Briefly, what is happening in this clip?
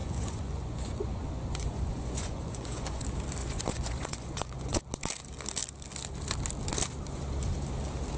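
Dry bamboo twigs crackling and snapping as gloved hands gather and break them up for kindling.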